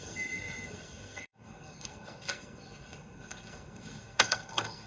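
A timer beeping with short high tones for the first second and a half, signalling the end of the steaming time. After that, soft clicks and rustles as paper-cupped steamed cakes are set down on a metal wire cooling rack, with the loudest knocks about four and a half seconds in.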